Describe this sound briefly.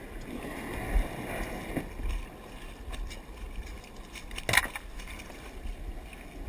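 Shallow water splashing and sloshing as a person wades and pulls a plastic kayak toward shore by its rope.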